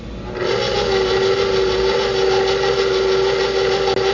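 KitchenAid stand mixer running its pasta roller attachment at the widest setting, rolling modeling chocolate into a thick sheet. Its motor starts about half a second in and then runs at a steady pitch.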